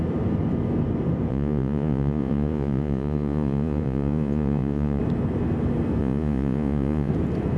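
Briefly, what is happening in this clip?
Cabin noise inside an Airbus A321 flying after takeoff: the jet engines and airflow make a constant low rush with a steady hum running through it.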